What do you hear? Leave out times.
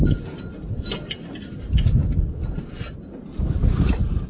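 Scattered metallic clicks and clinks of hand work on a garden tractor's belt and pulleys, over an uneven low rumble.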